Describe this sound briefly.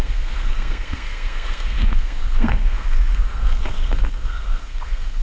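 Wind buffeting the microphone in a fluctuating low rumble, with a few scattered knocks and clicks.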